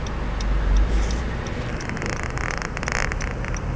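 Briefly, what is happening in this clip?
A car's turn-signal indicator ticking at an even pace while the car waits to turn, over the low hum of its idling engine.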